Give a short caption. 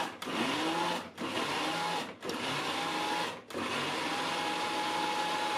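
Small electric chopper puréeing fresh strawberries with no water added, run in short pulses: about seven bursts of motor whine, each spinning up in pitch as it starts.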